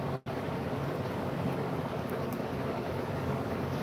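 Steady loud rushing noise with a faint low hum, cutting out completely for a split second about half a second in.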